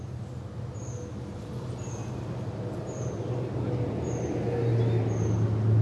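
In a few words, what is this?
engine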